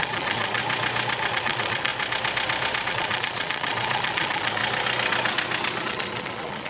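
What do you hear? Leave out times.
Four-cylinder Ford Zetec engine idling steadily while it supplies a jump start through jumper cables.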